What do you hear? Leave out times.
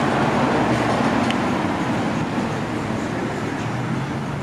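Street traffic noise, the rumble of a passing motor vehicle with tyre noise, slowly fading.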